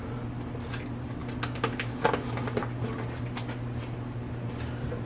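Scattered light clicks and taps of hand-handled kitchen items, a few close together about two seconds in and one more near the end, over a steady low hum.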